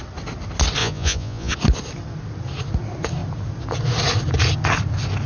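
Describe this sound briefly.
A string of irregular light clicks and crunches.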